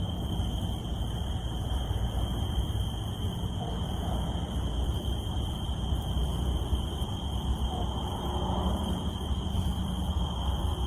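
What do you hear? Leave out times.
Cicadas droning in one steady high tone, over a hiss of rain pattering and a low rumble.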